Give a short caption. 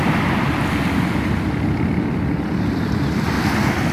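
Small waves washing onto a sand beach.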